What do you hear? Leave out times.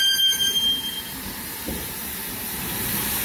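Steam locomotive LMS 8F 2-8-0 No. 48305 moving slowly.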